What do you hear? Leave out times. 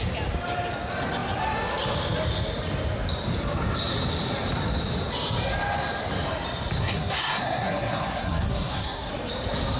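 Basketball game in a large gym: a ball bouncing on the hardwood court, sneakers squeaking now and then, and players and onlookers calling out, all echoing in the hall.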